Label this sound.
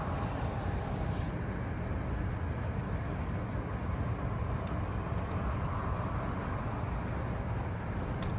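noise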